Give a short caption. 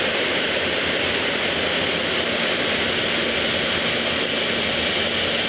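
BAC Jet Provost's Viper turbojet and the rush of air over the canopy, heard from inside the cockpit as a loud, steady noise with a steady low hum underneath.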